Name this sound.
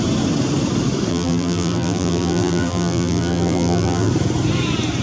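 motor vehicle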